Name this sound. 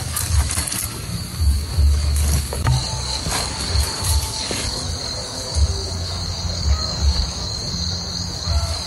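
insects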